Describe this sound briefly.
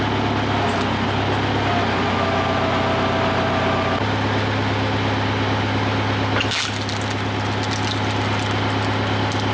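Tractor engine running steadily while it powers a log splitter's hydraulic ram.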